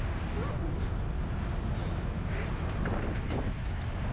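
Steady wind rumble on the microphone of a camera carried on a moving bicycle, with faint voices now and then.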